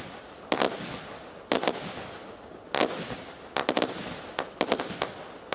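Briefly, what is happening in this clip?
Hallmark Fireworks 'Annual Gala' 224-shot compound firework cake firing a continuous barrage.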